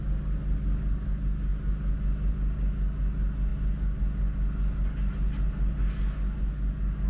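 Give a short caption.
A small engine on site machinery running steadily at constant speed.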